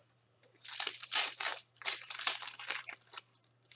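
Foil hockey card pack wrapper crinkling and tearing as it is ripped open, in two stretches of about a second each.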